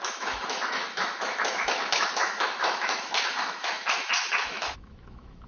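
A small audience clapping in applause: a quick run of distinct hand claps that cuts off suddenly about four and a half seconds in, leaving faint room noise.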